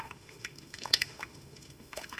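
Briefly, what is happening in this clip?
Warm milk being stirred with a plastic spoon in a stainless steel pot, mixing in yogurt starter: soft sloshing and dripping in a few short spells.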